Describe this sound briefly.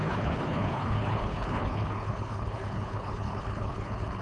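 Rollback tow truck's engine running steadily at idle, a constant low drone with a fixed hum.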